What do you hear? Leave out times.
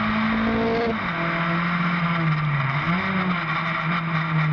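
Onboard sound of a single-seater racing car at race speed: the engine runs hard, its pitch rising through the revs and dropping sharply a few times at shifts or lifts for corners, over steady rushing wind noise on the car-mounted camera.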